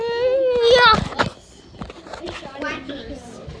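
A child's voice holding one long drawn-out call for about the first second, ending in a quick rise in pitch, then quieter scattered child voices.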